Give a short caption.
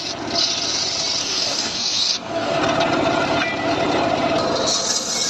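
Homemade engine-driven sawmill saw (gergaji srekel) cutting johar wood.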